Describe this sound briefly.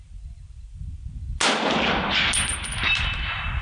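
Wind rumbling on the microphone.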